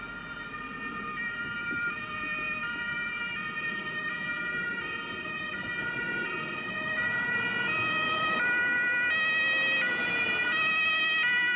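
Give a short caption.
German two-tone emergency sirens (Martinshorn) on fire service vehicles, alternating high and low tones, at times two sirens sounding over each other out of step.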